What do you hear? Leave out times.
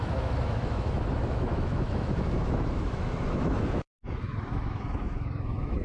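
Steady road and wind noise of a moving vehicle, with no distinct events.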